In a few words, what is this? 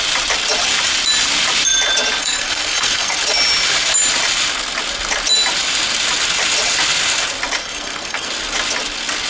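ticking mechanism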